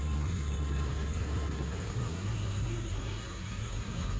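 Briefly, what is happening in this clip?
Steady low rumble under an even hiss of outdoor background noise, with no distinct events.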